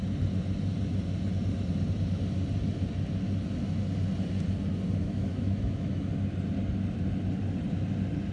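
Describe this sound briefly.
Rice combine harvester running steadily while it works the field, an even low drone.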